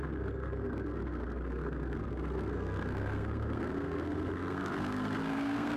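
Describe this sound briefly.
Pit bike's single-cylinder engine heard from onboard, holding steady revs through a corner.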